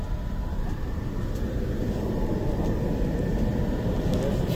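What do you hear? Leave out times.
Steady low rumble and hum inside a double-deck electric train carriage, the onboard ventilation and equipment running, with faint voices in the background.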